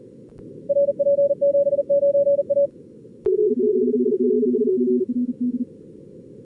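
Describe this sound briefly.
Computer-simulated Morse code (CW) contest exchanges from a logging program's practice mode: fast keyed tones at several different pitches taking turns, the operator's own sent signals and the simulated callers on two radios, at about 38 words per minute. Underneath runs a steady hiss of simulated band noise, filtered narrow so it sounds low and dull.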